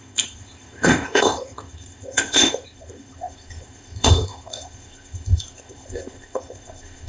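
Close-miked eating-table sounds: a scattering of short clicks and knocks from the eater's mouth and hands at the table. The loudest pair comes about two seconds in, with fainter ticks later on.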